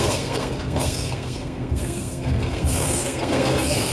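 Irregular rustling and handling noises close to the microphone, with cloth and things moving against it.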